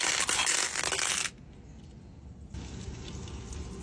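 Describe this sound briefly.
Tumbled crystal stones clattering and clinking as they are poured from containers into a bin already heaped with stones.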